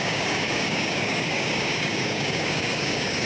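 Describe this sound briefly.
Floodwater running steadily over the banks of flooded rice paddies.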